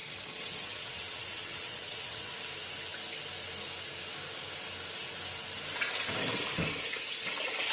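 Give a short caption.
Kitchen tap running into a stainless steel pot of rice in the sink while a hand swishes and stirs the grains, washing the starch off.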